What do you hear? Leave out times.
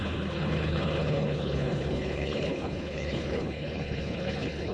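Challenger 765B tracked tractor's diesel engine running steadily under load while pulling a reversible plough.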